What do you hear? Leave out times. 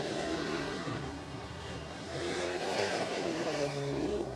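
Snowmobile engines idling steadily.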